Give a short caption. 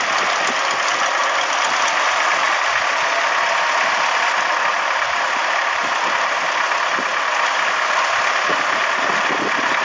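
Diesel farm tractor engine running as a tractor drives up pulling an empty boat trailer.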